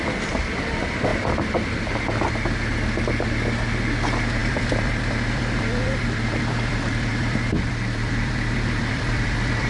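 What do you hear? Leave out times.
Jeep Wrangler JKU Rubicon crawling down a rock obstacle: the engine runs low and steady.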